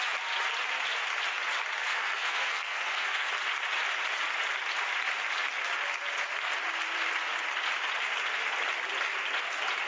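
Congregation applauding: many people clapping at once, a dense, steady clatter of hand claps that starts suddenly and holds at one level.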